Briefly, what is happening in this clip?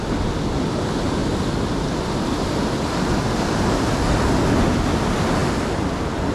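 Ocean surf breaking and washing on a beach, a steady rush that swells and eases with the waves, with some wind on the microphone.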